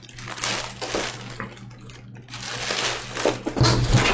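Thin plastic shopping bag rustling and crinkling as a hand rummages inside it, in uneven bursts, with a few sharper knocks near the end.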